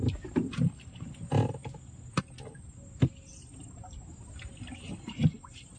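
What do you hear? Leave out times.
Scattered small knocks, clicks and water sounds from a small boat as a baited crab line is hauled in by hand.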